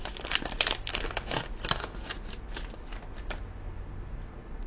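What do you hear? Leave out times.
Thin plastic Happy Meal toy bag crinkling and crackling as it is handled and opened by hand.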